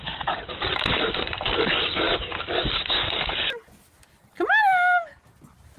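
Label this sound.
camera handling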